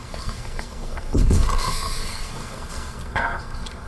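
Sips and swallows of MRE grape drink from a metal canteen cup, with small clicks and one heavy low thud about a second in.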